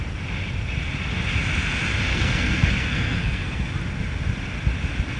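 Airflow buffeting the microphone of a paraglider in flight: a steady low rumble with a hiss higher up.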